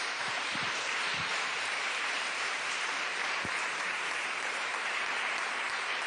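Audience applauding: a round of clapping that breaks out suddenly and holds at an even level.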